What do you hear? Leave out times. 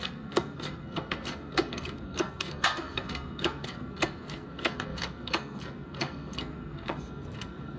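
Hydraulic shop press pushing a new needle bearing into a sprocket hub.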